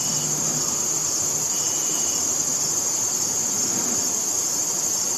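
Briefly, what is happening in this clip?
Steady high-pitched chorus of crickets.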